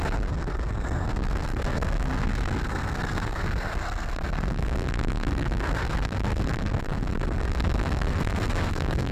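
Heavy wind buffeting on the onboard camera's microphone of a small multi-propeller RC plane in low flight, with the spinning propellers' drone mixed in; very loud and steady, with a brief dip about three and a half seconds in.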